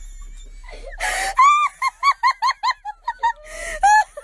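A person laughing hard and high-pitched: a sharp breathy gasp about a second in, then a quick run of 'ha's, about four a second, and a final wheezy breath and laugh near the end.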